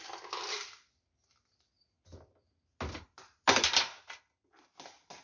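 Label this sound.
pouring food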